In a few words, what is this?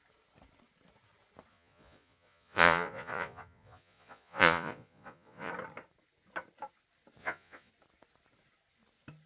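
wood strikes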